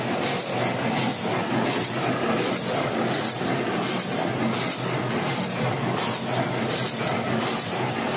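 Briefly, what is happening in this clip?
Heidelberg sheet-fed offset printing press running at production speed.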